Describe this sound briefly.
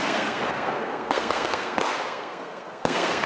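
Aerial firework shells bursting one after another, each sharp boom trailing off in a long echoing rumble and crackle.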